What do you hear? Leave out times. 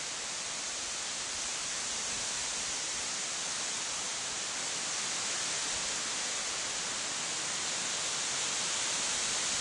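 Steady hiss of wind through trees and shrubs, slowly growing louder.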